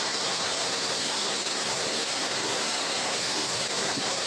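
Fast, shallow rocky stream rushing over stones and through rapids, a loud, steady rush of water close to the microphone.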